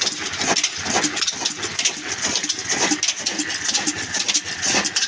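Old black single-cylinder horizontal diesel engine running with its big flywheel turning, a regular knocking beat at about two a second over a steady mechanical clatter.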